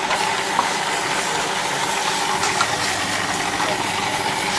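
Water spray bottle misting a client's hair with a steady hiss, with a few faint clicks.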